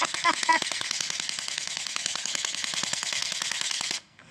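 Full-auto BB gun firing a rapid, even stream of shots that stops suddenly about four seconds in.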